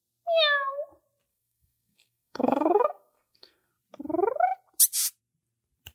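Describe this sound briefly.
Short whistles and squeaky, meow-like calls made to catch a puppy's attention for a photo.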